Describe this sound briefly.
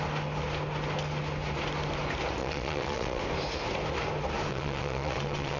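Funicular car running downhill along its rails: a steady rumbling, rattling running noise with a steady low hum underneath.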